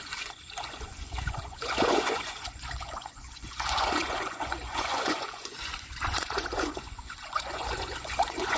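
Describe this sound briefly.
Hands splashing and scooping in shallow, muddy marsh water, with irregular splashes and trickling, as a net fish trap is worked down into the water.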